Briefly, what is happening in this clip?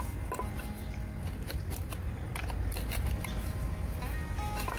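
Knife blade carving a notch into a pine stick: scattered sharp clicks and scrapes as it cuts, over a steady low rumble.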